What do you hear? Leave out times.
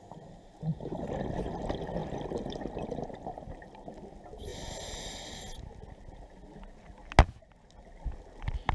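Scuba diver breathing through a regulator underwater.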